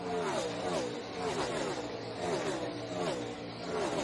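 NASCAR Cup stock cars' V8 engines passing at full racing speed one after another, about two a second, the pitch of each dropping sharply as it goes by.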